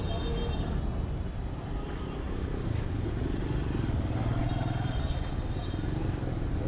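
Road traffic and vehicle engines running, with a low engine rumble growing louder about four seconds in.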